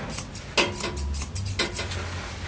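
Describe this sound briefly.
Grooming shears snipping a toy poodle puppy's face coat.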